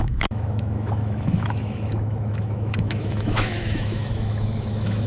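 Steady low hum of a bass boat's motor. Near the middle come a few sharp clicks, then a hiss lasting about two seconds as a rod is cast and line runs out.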